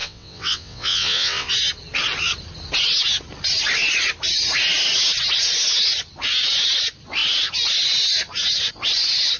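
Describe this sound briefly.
Mongoose (garangan) lure call: a harsh, hissing screech that repeats in long runs broken by short gaps, played to draw mongooses in.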